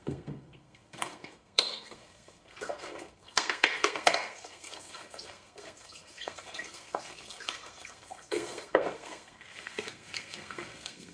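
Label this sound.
water tap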